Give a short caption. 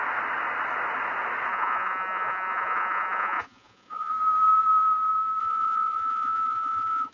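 Icom IC-9700 receiving the FO-29 satellite downlink on upper sideband: a steady, thin radio hiss.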